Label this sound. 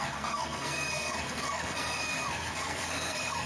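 car starter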